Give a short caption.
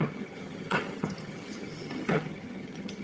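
A series of sharp, irregular clicks and light knocks of small hard objects being handled.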